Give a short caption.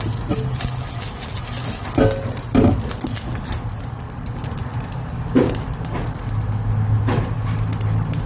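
Mealworms frying in a pan.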